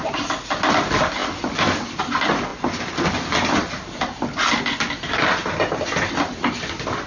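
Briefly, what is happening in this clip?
Toy stand mixer being worked by hand, its plastic and wooden parts giving irregular light clicks and rattles.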